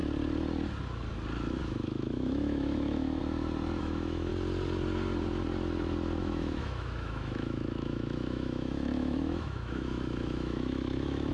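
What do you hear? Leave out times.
KTM 250 EXC-F Six Days' single-cylinder four-stroke engine running on a trail ride.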